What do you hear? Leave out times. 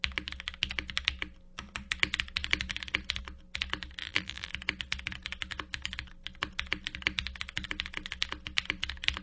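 Steady, fast typing on a top-mount mechanical keyboard with linear Cherry MX Black switches, an aluminium plate and GMK Dolch keycaps.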